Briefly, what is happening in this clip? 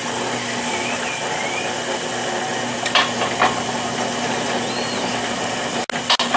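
Potter's wheel spinning with a steady hum while clay is thrown on it, broken by a few sharp knocks. Faint wavering high chirps sound in the background.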